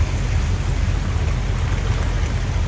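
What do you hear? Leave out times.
Water pouring in a steady stream from a plastic drink cooler into a plastic bucket.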